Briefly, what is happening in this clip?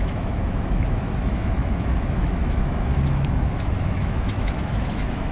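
A cat licking and lapping at a squeeze tube of Churu treat paste, heard as faint irregular small clicks over a steady low rumble of background noise.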